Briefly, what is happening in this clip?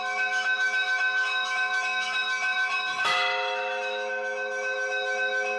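Orthodox monastery church bells ringing a peal.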